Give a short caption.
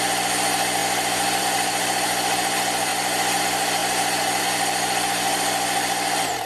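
Parkside PKZ 180 C5 tankless piston air compressor running with a loud, steady, noisy drone.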